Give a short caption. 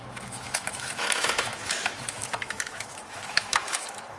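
Engine wiring harness being handled and pulled aside over the intake manifold: irregular plastic clicks, ticks and rustling from the harness and its clips.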